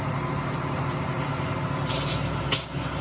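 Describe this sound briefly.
Crane truck's engine running steadily under a grapple-saw boom.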